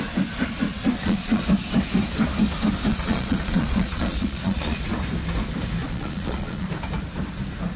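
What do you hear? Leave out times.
USATC S160 2-8-0 steam locomotive moving off slowly past, cylinder drain cocks hissing and exhaust chuffing in a steady rhythm.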